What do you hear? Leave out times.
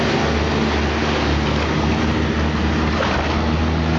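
Steady rush of sea water and wind around a kayak, with a low, even drone underneath that comes and goes.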